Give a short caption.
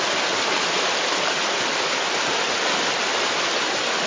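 Shallow stream rushing over rocks through small rapids: a steady, unbroken rush of water.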